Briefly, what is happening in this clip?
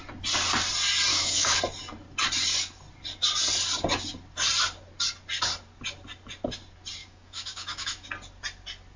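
Pen drawing on paper.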